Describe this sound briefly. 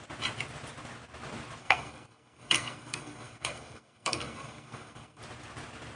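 Fork and knife clinking and scraping against a plate while cutting pancakes.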